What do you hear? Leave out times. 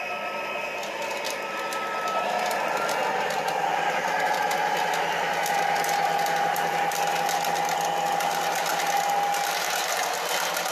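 MTH O-scale diesel locomotive and its freight cars rolling across a Lionel truss bridge.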